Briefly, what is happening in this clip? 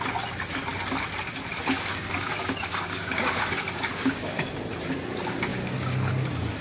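Shallow pond water splashing and trickling as a man wading in it works a fishing net by hand, with many small irregular splashes.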